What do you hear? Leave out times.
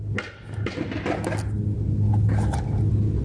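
Plastic oil filter housing cap and cartridge element handled and turned in the hands, giving scattered light plastic clicks and rattles over a low steady hum.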